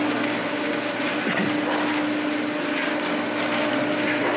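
Steady drone of foundry machinery with a constant low hum, and a single knock about one and a half seconds in.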